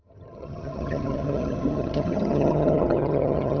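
Underwater sound of scuba divers' exhaust bubbles, a dense bubbling rush that fades in over the first second and holds steady, with small scattered clicks.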